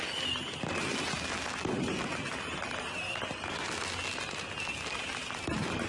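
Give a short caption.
Aerial fireworks shells bursting.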